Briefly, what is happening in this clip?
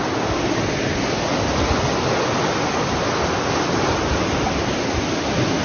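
A river rushing past: a steady, unbroken noise of fast-flowing water.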